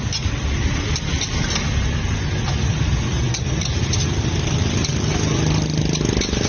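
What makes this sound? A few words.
wok spatula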